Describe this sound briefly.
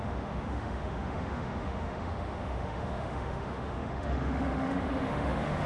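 Heavy lorry tractor units running and pulling away past one after another.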